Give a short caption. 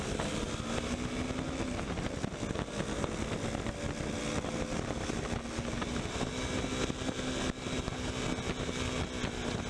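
KTM motorcycle engine running under way, its pitch rising and falling as the throttle is opened and closed, under heavy wind noise on the microphone.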